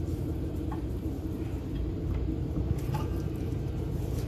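Soft rustling and a few light ticks of hands rubbing seasoning into raw kingfish slices on a plastic bag, over a steady low hum.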